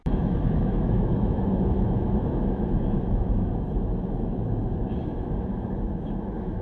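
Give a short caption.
A quiet car cabin with a few short, sharp clicks.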